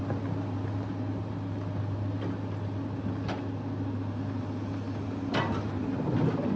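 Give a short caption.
A steady engine drone with a few sharp knocks.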